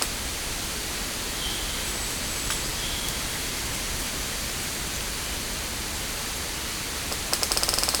Niedertiefenbach, Beselich - squeaking tree, forest ambience
Beselich Niedertiefenbach, forest edge, wind and squeaking trees, evening ambience
(Sony PCM D50, DPA4060)